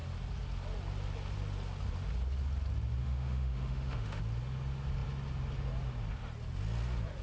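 Jeep Wrangler engine working under load through mud, revving up and down several times as the driver feathers the throttle.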